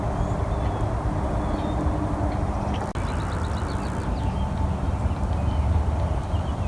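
Outdoor ambience: a steady low rumble with faint bird chirps, and a short quick run of chirps about three seconds in.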